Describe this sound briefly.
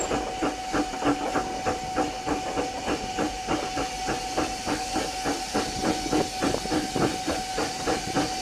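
Steam train getting under way.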